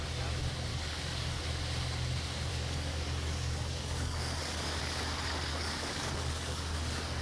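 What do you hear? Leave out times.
Pontoon boat under way: its motor runs with a steady low drone under the rush of water and wind on the microphone.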